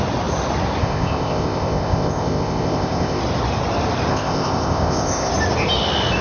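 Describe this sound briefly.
Steady outdoor background noise, mostly a low rumble, with a few faint short high chirps.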